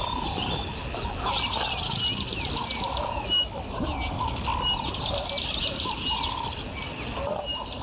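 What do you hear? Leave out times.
Birds calling in the bush.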